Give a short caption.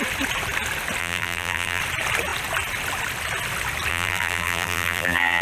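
Steady rush of shallow river water flowing.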